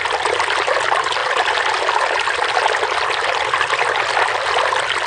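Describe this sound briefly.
Running water trickling and splashing steadily, without a break.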